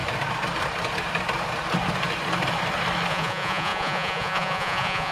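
00 gauge model tank locomotive hauling a rake of coaches on the layout: the steady whir of its electric motor with the wheels rumbling and lightly clicking over the track, slowly getting louder as it comes nearer.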